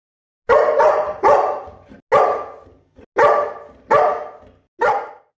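A dog barking about seven times in a loose series, starting about half a second in, each bark fading quickly.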